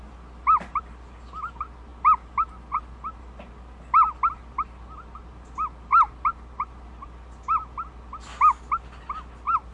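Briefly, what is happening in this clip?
Ostrich chick calling from inside its pipped egg.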